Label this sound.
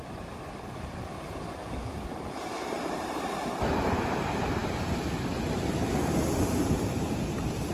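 wind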